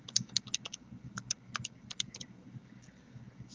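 Calculator keys being pressed in quick, irregular succession, a dozen or more small clicks, as a calculation is keyed in; the clicks thin out in the last second.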